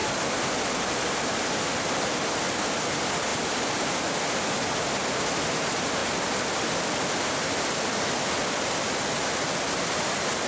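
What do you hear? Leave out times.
Låtefoss waterfall and the whitewater river below it rushing steadily and loudly.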